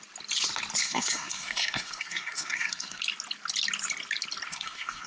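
Filtered creek water dripping from a gravity water filter hung under a water bag: an irregular patter of small drips. A few soft knocks come in the first two seconds or so.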